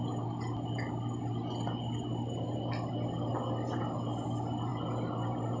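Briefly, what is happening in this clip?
Steady outdoor night background with no thunder: a constant low hum, faint high steady tones and scattered short chirps or clicks throughout.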